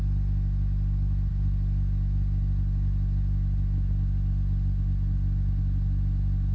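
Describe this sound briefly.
Honda CSX Type S's K20Z3 2.0-litre four-cylinder idling steadily, heard at the tailpipe of a Yonaka 2.5-inch cat-back exhaust; an even, unchanging exhaust note with no revving.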